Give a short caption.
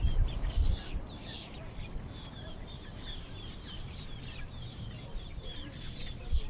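Many small birds chirping and twittering together in a dense, continuous chorus of short high chirps, with occasional low thumps.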